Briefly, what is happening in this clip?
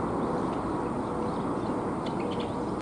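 Steady outdoor town ambience.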